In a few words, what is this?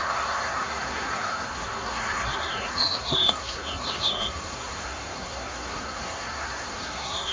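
jet engine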